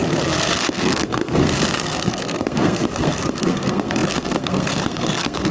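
Aerial fireworks bursting and crackling: a rapid, irregular string of sharp bangs and cracks over a constant crackling hiss.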